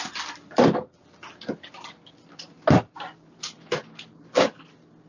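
Kitchen clatter of doors and items being handled while food is put away: a series of about five sharp knocks and clacks, with a brief rustle near the start and a low steady hum underneath.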